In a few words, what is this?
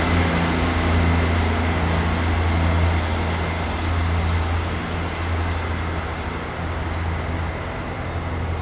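diesel train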